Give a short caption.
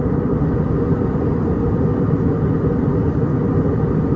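Steady cabin noise inside an Airbus A319-100 on approach: the low rumble of its CFM56 turbofans and airflow over the fuselage, unchanging throughout.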